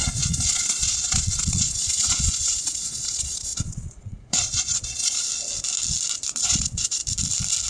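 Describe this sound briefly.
Stick (arc) welding on a steel pipe joint with a small portable inverter welder set to about 75 amps: the electrode's arc gives a steady crackling hiss.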